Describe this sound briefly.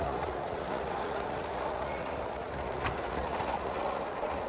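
Model train running on a model railway layout: a steady rumble of a locomotive and coaches rolling along the track.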